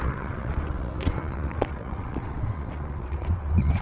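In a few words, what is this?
traffic noise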